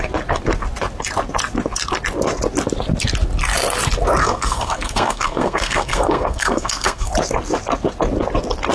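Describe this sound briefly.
Close-miked biting and chewing of a crispy breaded fried chicken cutlet coated in chili sauce: dense, rapid crunching of the crust in repeated bouts.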